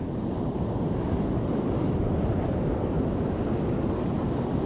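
Ocean surf washing onto a beach, with wind buffeting the microphone: a steady rushing noise.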